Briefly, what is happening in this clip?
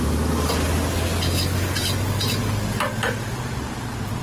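Wok cooking: a gas wok burner running with a steady low roar under a sizzling hiss, and a metal utensil clanking sharply against the wok a few times.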